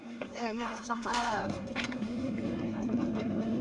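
A motorcycle engine running steadily and growing louder as it approaches, over people talking in the first half.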